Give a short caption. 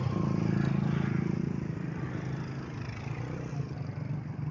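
Traffic noise.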